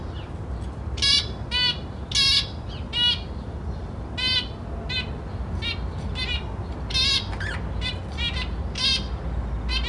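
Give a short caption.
Zebra finches and budgerigars in an aviary calling.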